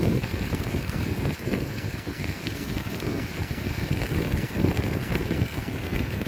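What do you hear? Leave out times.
Kickbike Cross Max kick scooter's tyres rolling over wet gravel roadbase: a steady crackling hiss, with low wind rumble on the microphone.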